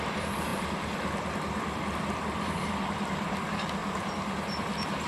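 Slow-moving freight train rolling by, a steady low drone with a higher hum over it, and a light click near the end.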